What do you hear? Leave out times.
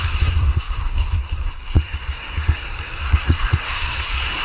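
Wind buffeting an action camera's microphone during a fast ski descent, heard as a loud, irregular low rumble with many thuds, over a steady hiss of skis sliding on wind-crusted snow.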